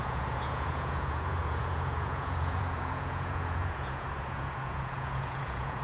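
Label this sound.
road traffic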